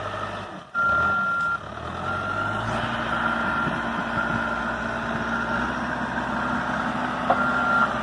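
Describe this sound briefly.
Caterpillar 416E backhoe loader's diesel engine running and revving up as the machine moves, its reversing alarm beeping at an even rate.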